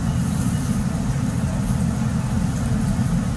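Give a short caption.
Steady low rumble of background noise, even throughout, with no distinct clicks or events standing out.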